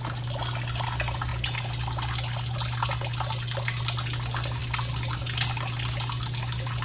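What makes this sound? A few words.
running water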